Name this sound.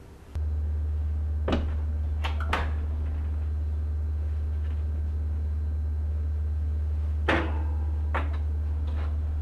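oven door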